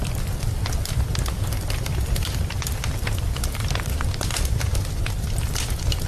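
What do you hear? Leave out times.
Crackling fire: irregular sharp pops and snaps, some much louder than others, over a steady low rumble.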